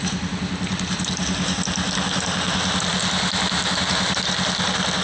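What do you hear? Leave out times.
Battered banana flower pakoda deep-frying in a wide pan of hot oil.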